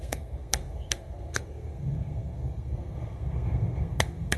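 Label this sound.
clicks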